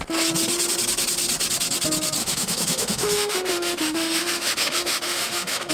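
Fiberglass boat hull being sanded by hand with a sanding sponge: a steady abrasive hiss in quick back-and-forth strokes, which pauses briefly near the end. The old flaking top coat is being roughened so that new paint will adhere.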